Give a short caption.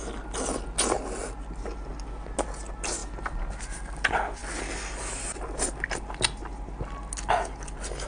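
Close-miked eating: biting into and chewing spicy pork large intestine stuffed with small intestine, wet mouth smacks and clicks coming at an irregular pace.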